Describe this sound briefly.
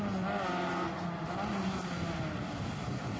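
Autobianchi A112's small four-cylinder engine revving hard through a tight cone slalom, its pitch climbing and dropping again and again as the driver accelerates, lifts off and shifts gear, with tyre squeal in the turns.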